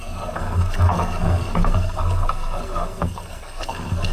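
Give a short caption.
Tandem kayak paddles dipping and pulling through water in irregular swishes and splashes, with water washing along the hull, picked up by a camera on the kayak's deck.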